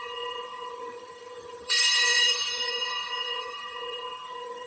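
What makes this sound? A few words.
bell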